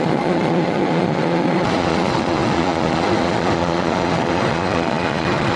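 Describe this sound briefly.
Jet airliner engines running: a loud, steady whine over a low hum. The sound changes abruptly several times.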